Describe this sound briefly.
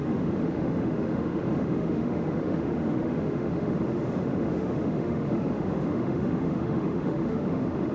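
Boeing 737-700 cabin noise heard from a seat by the wing: the CFM56-7B jet engines and rushing air making a steady, even noise during the climb-out.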